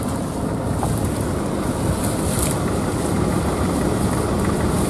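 Car engine running steadily, heard from inside the car, with a low, rough rumble.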